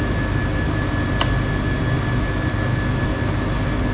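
Steady low hum of a free-piston Stirling engine test rig running under load, mixed with lab ventilation, with a faint steady high whine and a single click about one and a half seconds in.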